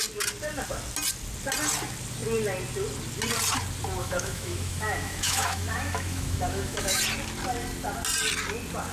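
A metal spatula scraping and turning chicken pieces in thick masala across a wide, shallow pan, with frying sizzle underneath. The sharp scrapes come every second or two.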